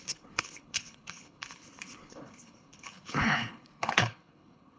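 Hands handling small parts on a wooden board: a run of light clicks and taps, with a longer rustle a little over three seconds in and a sharper scrape just after.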